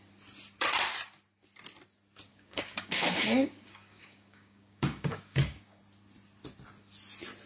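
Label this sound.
paper punch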